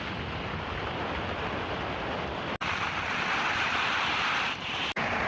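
Subaru WRX driving on a gravel road: a steady rush of tyres on loose gravel and wind on the microphone. The sound breaks off for an instant twice.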